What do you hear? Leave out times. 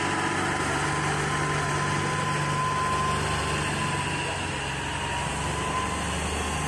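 Heavy mining machinery running steadily as an electric rope shovel works beside a loaded dump truck.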